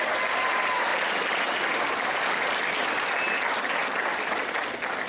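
Audience applauding, a steady wash of clapping that thins slightly near the end.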